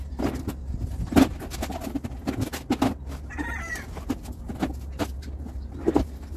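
An e-bike and its cardboard shipping box and packing being handled as the bike is worked out of the box: irregular knocks, clacks and scrapes, with a short higher-pitched squeak about halfway through.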